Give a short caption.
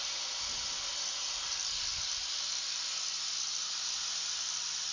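Angle grinder with a flap disc running steadily and grinding the steel cutting teeth of a hedge trimmer blade, a continuous high whine and rasp of metal being ground.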